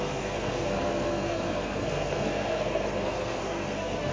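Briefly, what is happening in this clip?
J H Day double ribbon mixer running, its 10 hp motor drive turning the stainless steel ribbon shaft. A loud, steady mechanical hum with several steady tones, holding one speed throughout.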